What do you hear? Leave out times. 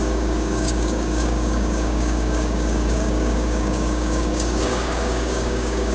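Steady background hum: a low rumble with a few faint held tones over a hiss, and no distinct events.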